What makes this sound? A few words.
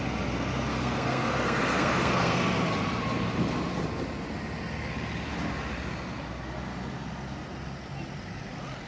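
tractor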